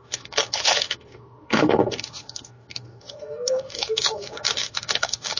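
Crackling and rustling of a foil Topps baseball-card pack wrapper as it is torn open and pulled off the stack of cards, in quick irregular clicks, with one louder thump about two seconds in.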